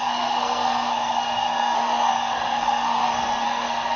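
1500-watt heat gun blowing hot air onto a freshly applied layer of sole protector film to set it: a steady rush of air over a steady motor hum, switched off right at the end.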